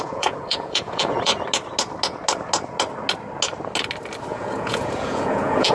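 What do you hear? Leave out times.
Hammer blows on the stuck upper control arm bolt of a Chevy Tahoe, metal on metal, to drive it out.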